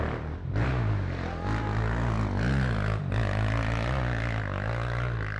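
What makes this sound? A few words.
dirt bike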